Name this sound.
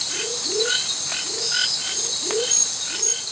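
frogs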